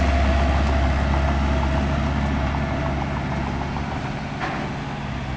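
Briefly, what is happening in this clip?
Heavy diesel engine of earthmoving machinery running steadily at working speed, a bulldozer or dump truck at work. Its level swells and eases as the machine moves.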